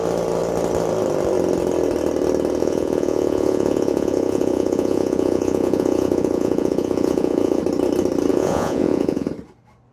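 RCGF 20cc twin-cylinder boxer two-stroke gas engine running steadily, turning a 16x8 propeller, then cutting out abruptly about nine and a half seconds in. The owner puts the stall down to the idle being set too low.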